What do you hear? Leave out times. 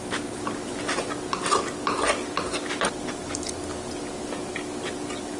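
Close-up sounds of someone eating: chewing with short crunchy bites and mouth clicks, coming in small clusters.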